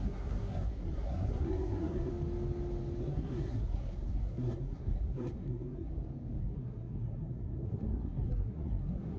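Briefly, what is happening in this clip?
Supercharged 6.2-litre V8 of a 2018 Chevrolet Camaro ZL1 1LE heard from inside the cabin, accelerating hard.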